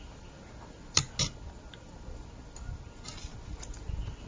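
Hand-eating of star apple pulp: two sharp clicks about a second in, then a few softer clicks and rustles.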